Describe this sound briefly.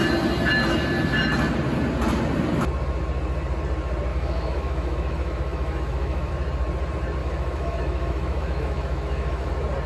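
Amtrak ACS-64 electric locomotive creeping along a station platform track, its wheels squealing in steady high tones.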